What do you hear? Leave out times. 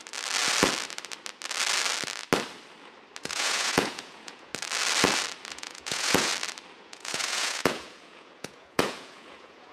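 A firework battery firing a rapid sequence of shots.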